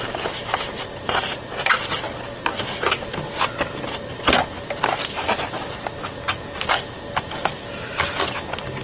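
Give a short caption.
Scattered light clicks and taps of paper-faced foam board being set in place and pressed down by hand onto a hot-glued fuselage.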